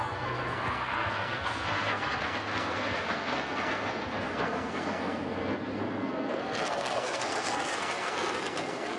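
Jet engine roar from the Black Eagles' formation of KAI T-50B Golden Eagle jets flying past, a steady broad rush. About six and a half seconds in it turns rougher and crackling.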